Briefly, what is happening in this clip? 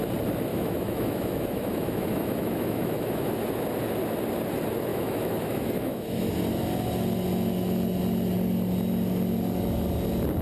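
Ultralight aircraft in flight: a steady engine drone under heavy wind rush on the microphone.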